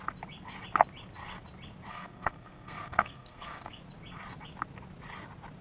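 Hand-held shredder scraping over fresh coconut meat in repeated crisp strokes, about two a second, as strips are shaved off; the strokes fade out near the end. A few short bird chirps stand out, the loudest just over half a second in.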